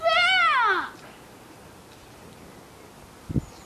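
A girl's high, wavering, wordless vocal cry lasting about a second and falling in pitch at the end. A short low thump follows about three and a half seconds in.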